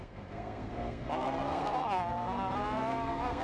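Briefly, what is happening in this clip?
Motorcycle engine accelerating under the rider.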